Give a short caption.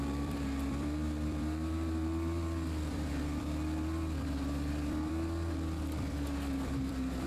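Snowmobile engine running under way at high, steady revs.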